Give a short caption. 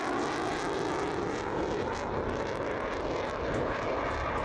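RAF Eurofighter Typhoon's twin Eurojet EJ200 turbofan engines at display power as the jet flies past: loud, continuous jet engine noise.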